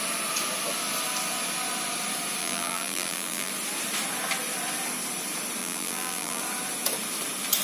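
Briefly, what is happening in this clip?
Large building fire burning: a steady rushing noise with scattered sharp cracks and pops.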